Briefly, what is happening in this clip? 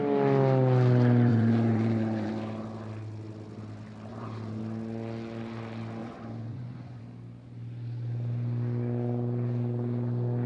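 Propeller engines of large radio-controlled aerobatic model planes droning overhead.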